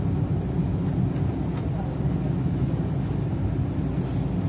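City bus engine and road noise heard from inside the passenger cabin while the bus drives along: a steady low rumble, with a brief faint hiss about four seconds in.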